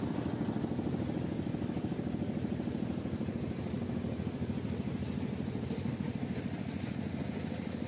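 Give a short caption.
Stone-crushing machinery running, a loud, continuous mechanical rattle with a fast, even pulse that does not change.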